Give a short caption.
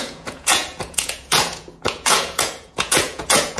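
Sharp plastic clicks and taps from small plastic toiletry bottles and caps being handled.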